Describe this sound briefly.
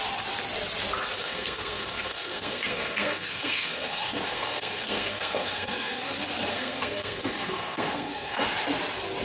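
Chopped garlic and green chillies sizzling in hot tempering oil in a metal kadhai. A flat spatula stirs and scrapes them round the pan, with sharp clicks now and then against the metal.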